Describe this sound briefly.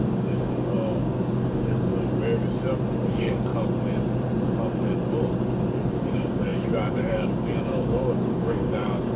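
Steady road and engine noise inside a moving vehicle's cabin at highway speed, with faint, indistinct voices under it.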